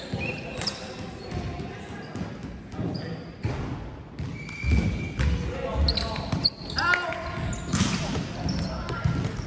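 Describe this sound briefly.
Volleyball players' voices in a large gym hall, with sneakers squeaking in short high chirps on the wooden court and a volleyball bouncing and being hit now and then.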